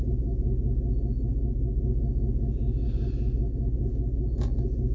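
Truck engine running, heard from inside the cab as a steady low rumble with a fine even pulse. Two short light clicks come near the end.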